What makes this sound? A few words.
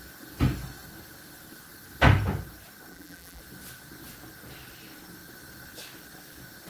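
knock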